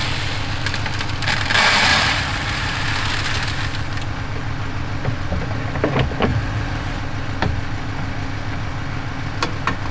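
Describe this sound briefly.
An engine idles steadily throughout. Over it come short bursts of corn seed rattling and pouring out of a planter's plastic seed hoppers.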